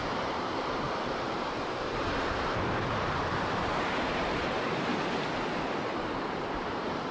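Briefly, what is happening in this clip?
Surf breaking and washing over a shallow sandy beach: a steady, even rush of waves and foam.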